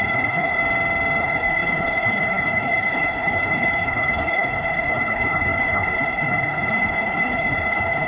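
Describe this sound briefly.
Station platform departure bell ringing without a break, a steady metallic ring that signals the train is about to leave.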